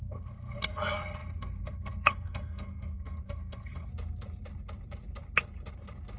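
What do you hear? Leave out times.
Close-up mouth and drinking sounds: a sip of soda through a straw and swallowing.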